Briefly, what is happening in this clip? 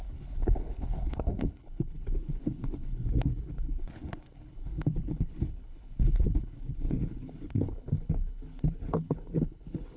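Muffled rumbling water noise and many irregular knocks picked up by a waterproof camera as it moves through the water and breaks the surface, with a hooked fish splashing at the surface near the boat.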